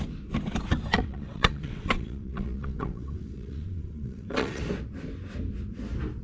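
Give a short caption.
Scattered clicks and light knocks of a frying pan and kitchen containers being handled on a gas stove top, over a steady low rumble.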